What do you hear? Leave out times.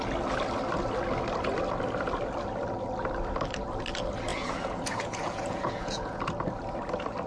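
Electric trolling motor of 40 lb thrust running steadily, a hum of several level tones, with water lapping at the inflatable boat's hull and scattered light knocks.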